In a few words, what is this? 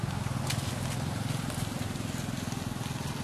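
motorbike engine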